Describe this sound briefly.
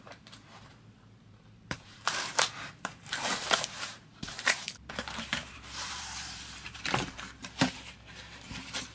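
A cardboard box being opened by hand: tape tearing and cardboard flaps scraping and rustling in an irregular run of sharp scrapes.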